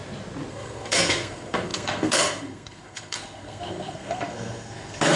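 Sharp clacks of hard xiangqi pieces being handled and set down on the wooden board and table: three loud ones, about half a second in, about two seconds in and near the end, with a few softer clicks between.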